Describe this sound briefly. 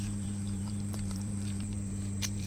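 Freshwater snail shells being cracked and prised open by hand with a small knife: scattered sharp clicks and taps over a steady low hum.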